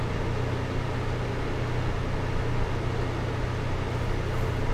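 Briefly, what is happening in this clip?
Small desk fan running steadily: an even rush of air over a low, constant motor hum.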